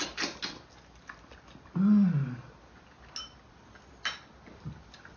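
Wet slurping, sucking and lip-smacking clicks as roe and meat are sucked out of a soy-sauce-marinated raw crab shell, then chewing. About one and a half seconds in, a short hummed "mmm" of enjoyment, the loudest sound.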